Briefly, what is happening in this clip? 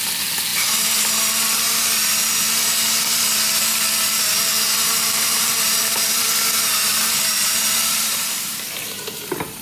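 Onion, green bell pepper, zucchini and mushrooms sizzling in hot olive oil in a frying pan.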